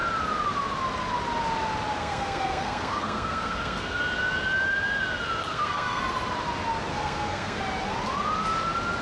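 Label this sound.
siren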